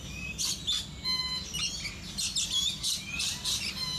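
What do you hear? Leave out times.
A flock of lories and rainbow lorikeets chirping and squeaking, many short high calls overlapping throughout.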